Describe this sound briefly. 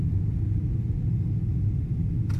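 Airliner cabin noise during the landing approach: a steady low rumble of engines and rushing air heard from a passenger seat, with two faint clicks.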